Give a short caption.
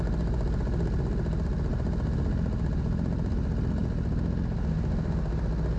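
Honda CBR1000RR's inline-four engine winding down.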